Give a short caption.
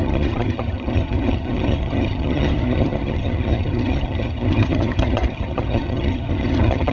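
Ride noise from a handlebar-mounted action camera on a moving bicycle: a steady, heavy wind rumble with constant small rattles and clicks from the mount over the road surface, and motor traffic underneath.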